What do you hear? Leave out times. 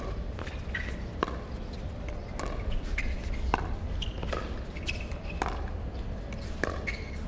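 A long pickleball rally.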